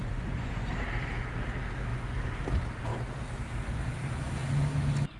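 Bass boat's outboard motor idling with a steady low hum, its pitch rising briefly near the end before the sound cuts off suddenly about five seconds in.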